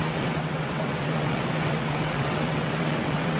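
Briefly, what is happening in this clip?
Rice mill machinery running: a steady low hum under a loud, even rush of rice grains pouring from chutes and running over the grading sieves.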